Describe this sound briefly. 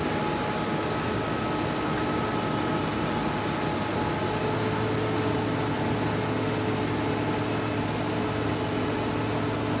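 Asphalt cold milling machine running and cutting along the curb: a loud, steady diesel drone over the grinding hiss of the cutting drum.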